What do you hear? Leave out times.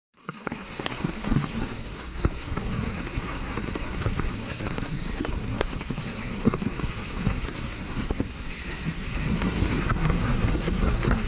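Mountain bike riding fast down a dirt trail: tyres rumbling over the ground and the bike rattling and clattering over bumps, with wind rushing on the on-board microphone.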